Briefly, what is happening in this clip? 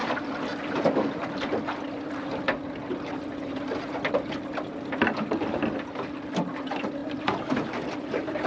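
Tohatsu outboard motor running at speed with a steady drone, while the aluminium hull slaps and splashes through the chop in irregular knocks.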